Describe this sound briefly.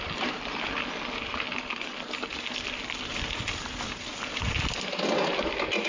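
Mountain bike ridden along a dirt singletrack: a steady noise of tyres on the trail, with clicks and rattles from the bike and uneven low rumbles.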